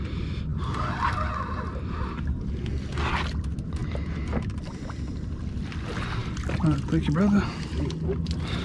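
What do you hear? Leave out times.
Spinning reel being cranked in spurts while bringing in a hooked flounder.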